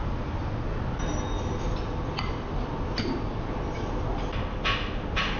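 Steady restaurant din with a low rumble, broken by a couple of sharp clinks of tableware about two and three seconds in, and two short hissing noises near the end.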